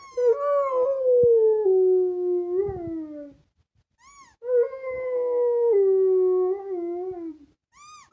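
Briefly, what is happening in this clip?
Rottweiler howling in about eight long howls with short breaks between, each sliding down in pitch, set off by a squeaky toy.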